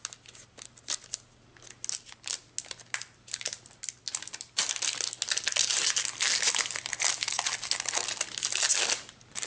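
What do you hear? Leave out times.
Foil trading-card booster-pack wrapper crinkling as it is handled and torn open.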